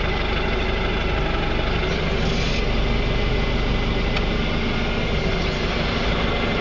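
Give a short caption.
Tractor engine running steadily while it drives a rotary hay tedder turning cut hay.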